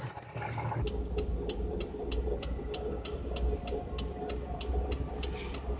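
A car's turn-signal flasher ticks steadily inside the cabin, about three ticks a second, over the low hum of the engine idling at a stop.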